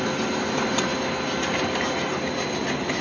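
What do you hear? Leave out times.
Brother DCP-L2541DW laser printer running a copy job.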